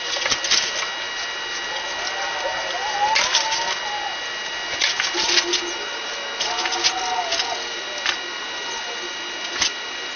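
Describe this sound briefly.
Scissors cutting and handling a clear plastic pattern sheet on a work table: sparse sharp clicks and light rustles.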